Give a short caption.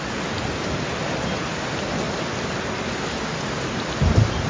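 Steady rain falling, with rolls of distant thunder rumbling underneath.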